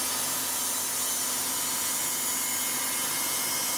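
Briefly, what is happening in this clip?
Portable band sawmill running steadily, its engine and band blade cutting into a large log with a continuous hiss. It grows slightly louder over the stretch.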